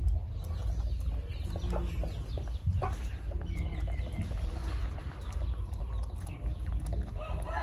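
Chickens clucking, with a longer, louder call about seven and a half seconds in; a single sharp knock about two and a half seconds in.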